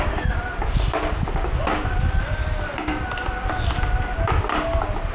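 Sharp plastic clicks and taps, about half a dozen spread over a few seconds, as hands press and fit parts into a PVC-pipe wall clock.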